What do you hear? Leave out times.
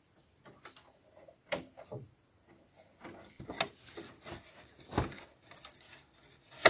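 Hollow bamboo poles knocking against each other and the frame as they are set in place.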